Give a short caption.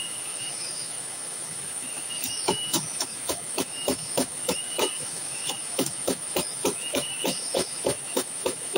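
Small fire of dry twigs and leaves catching and crackling.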